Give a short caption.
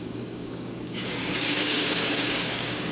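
Push-button metered shower valve clicking as it is pressed.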